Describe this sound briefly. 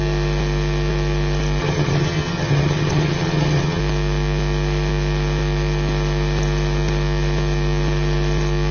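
Steady electrical hum and hiss: a buzz made of many steady tones that does not change, with a few faint ticks here and there.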